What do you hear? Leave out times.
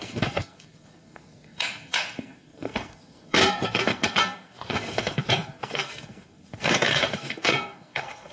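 Hard chalky bars set down and shuffled on a stainless steel plate, making irregular clinks and knocks against the metal.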